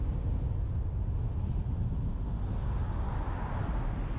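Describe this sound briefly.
Car driving along a town street: a steady low rumble of engine, tyres and wind.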